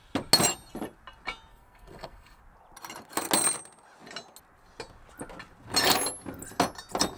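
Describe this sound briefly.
Steel bolts, washers and bracket parts clinking and knocking against each other in irregular, short strikes as washers are worked by hand between the steel linkage and shank channel of an ATV implement lift.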